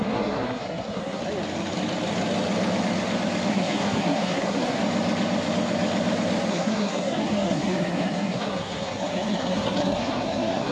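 Off-road rig's engine running steadily at low speed while crawling over rock. Its tone shifts after a short click about nine and a half seconds in.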